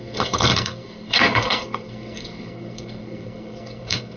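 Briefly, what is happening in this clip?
Scattered small clicks, taps and light knocks of a screwdriver and hands working inside a laptop, unscrewing and lifting out plastic and metal parts.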